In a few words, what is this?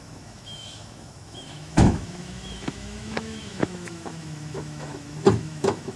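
hood latch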